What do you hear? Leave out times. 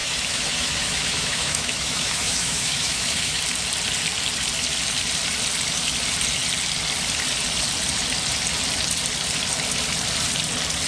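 Chicken wings sizzling steadily as they shallow-fry in hot oil in a stainless steel wok.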